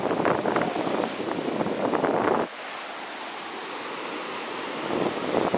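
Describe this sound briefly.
Ocean surf breaking and washing up a sandy beach, with wind buffeting the microphone.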